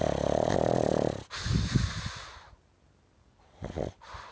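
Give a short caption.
Pug snoring in its sleep.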